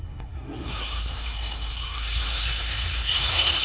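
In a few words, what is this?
motor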